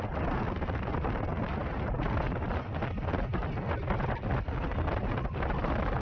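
Wind buffeting the microphone of a rider moving on an electric unicycle: a loud, steady rush of noise with gusty ups and downs.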